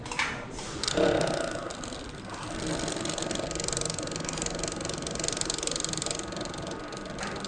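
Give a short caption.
Handling noise from fishing rod blanks on a wrapping machine: a few light clicks and knocks.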